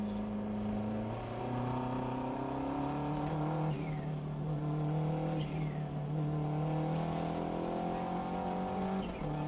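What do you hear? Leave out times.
Renault Super 5 GT Turbo's turbocharged four-cylinder engine heard from inside the cabin, running steadily at low revs.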